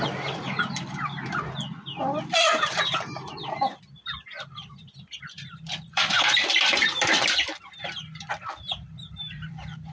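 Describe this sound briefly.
A flock of chickens clucking and giving short high calls while they feed.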